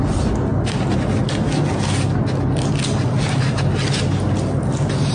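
Food packaging being handled and opened by hand, crinkling and crackling in a quick, irregular run of small crackles.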